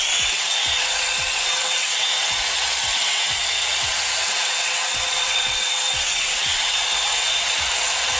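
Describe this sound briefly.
Revlon One-Step Volumizer hot-air brush running on its high setting.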